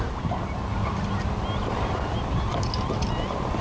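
Low, steady rumble of wind and water on open water, with a few faint, short bird chirps in the second half.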